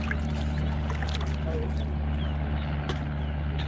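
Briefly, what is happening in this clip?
A small boat motor running at a steady pitch, a droning hum that does not change.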